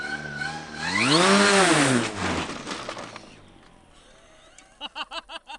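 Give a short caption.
Coaxial 30-inch four-blade propellers on brushless electric motors, buzzing as they rise and fall in pitch with the throttle.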